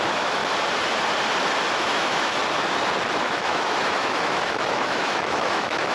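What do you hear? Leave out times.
Steady rush of airflow and turbine noise from a JetCat-turbine RC A-4 Skyhawk jet in flight, heard through its onboard camera.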